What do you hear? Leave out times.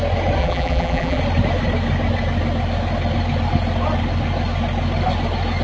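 Engine of a truck-mounted crane running steadily with a constant low drone while the crane works.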